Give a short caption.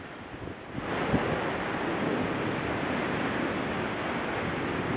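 Steady heavy rain with several swelling rumbles of thunder from lightning strikes.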